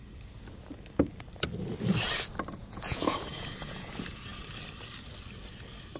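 A spinning rod being cast: a sharp click, then a loud swish of the cast a little over one and a half seconds in, a second shorter burst of noise about a second later, and a fainter hiss that dies away.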